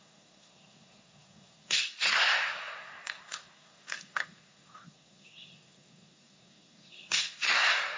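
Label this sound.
rifle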